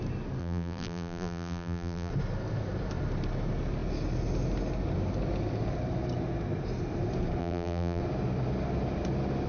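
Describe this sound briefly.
Car driving at low speed, heard from inside the cabin: a steady low rumble of engine and tyres on the road.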